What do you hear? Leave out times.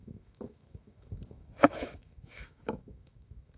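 Kitchen knife cutting vegetables on a wooden cutting board.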